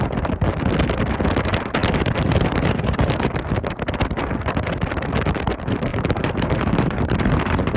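Rigid inflatable boat underway, its engine and water noise mixed with loud, continuous wind buffeting on the microphone.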